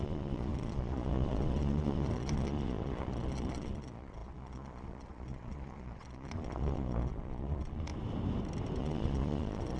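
Mountain bike rolling fast down a dirt trail: heavy wind rush on the microphone over the tyres' rumble, with scattered clicks and rattles from the bike over bumps. It eases off about four seconds in and picks up again a couple of seconds later.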